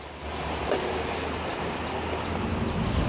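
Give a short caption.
Plastic retaining clips of a Honda Fit's front bumper cover snapping loose as the cover is pulled off the fender.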